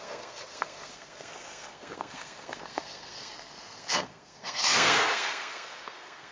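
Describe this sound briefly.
Stick rockets' fuses hissing after being lit.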